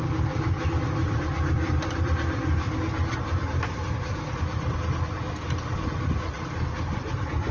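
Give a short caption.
Center-console boat's engine running steadily at low speed, heard on board, with a few sharp knocks.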